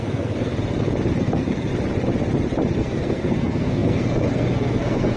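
Beach buggy engine running steadily as it drives along a bumpy dirt track, with occasional knocks.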